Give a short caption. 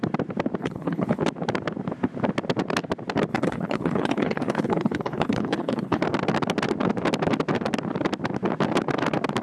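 Steady vehicle noise heard from on board a moving vehicle: engine and road noise mixed with wind buffeting the phone's microphone, full of rapid crackling.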